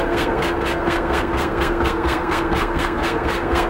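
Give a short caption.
Leather dye being wiped onto a leather key chain with a dye applicator.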